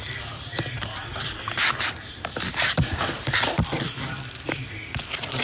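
Stylus taps on a tablet screen: scattered light taps and thumps, two louder ones about two and a half and three and a half seconds in, over a low steady hum.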